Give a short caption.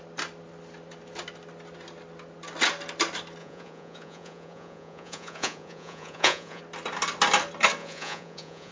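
Clicks and clatter of hard plastic and metal PlayStation 4 parts being handled as the motherboard is worked free of its chassis.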